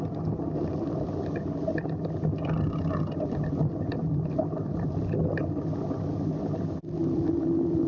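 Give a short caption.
Bicycle descending a gravel track, heard from a handlebar-mounted camera: a steady low rumble of wind on the microphone and tyres on loose gravel.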